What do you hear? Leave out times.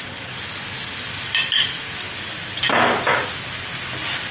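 Oil spooned onto a stuffed potato paratha on a hot non-stick pan, with a faint steady sizzle. A spoon and a wooden spatula knock and scrape against the pan several times.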